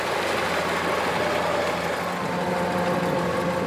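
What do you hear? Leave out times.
Kubota DC-105X rice combine harvester running steadily while harvesting: its diesel engine and cutting and threshing machinery go together as one continuous mechanical noise.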